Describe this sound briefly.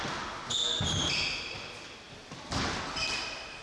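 Squash rally.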